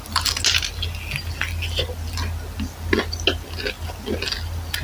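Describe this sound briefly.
Close-up chewing of crispy spicy fried chicken: faint, irregular crunches and wet mouth clicks.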